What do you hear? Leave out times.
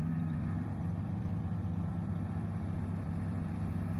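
Engine of a small rice combine harvester running steadily while it harvests.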